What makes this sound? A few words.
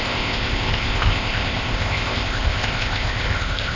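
stream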